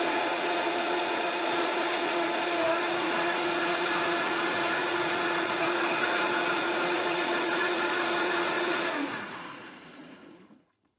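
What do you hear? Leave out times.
Countertop blender running at high speed, blending ice cubes, spinach and fruit into a smoothie.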